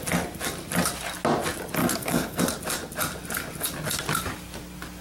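Chef's knife chopping raw chicken on a plastic cutting board, mincing it by hand: a quick run of knocks of the blade against the board, about three a second, thinning out near the end.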